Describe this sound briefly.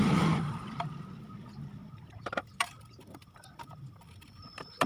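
Scattered sharp metallic clicks and taps as the steel oil pan bolts are loosened and turned out with a ratchet and by hand, with the pan being dropped off the engine.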